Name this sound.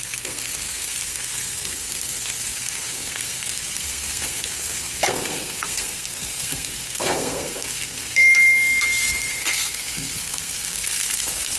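knife chopping, griddle sizzle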